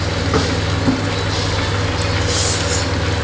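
Spicy sauce simmering with chicken pieces in a frying pan on a gas stove, a steady bubbling hiss with a couple of faint pops, as the liquid cooks down. A low steady hum runs underneath.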